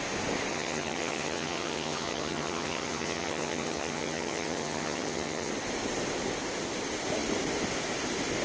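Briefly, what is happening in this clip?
Ocean surf washing up a sandy beach: a steady rushing hiss of breaking waves and foam.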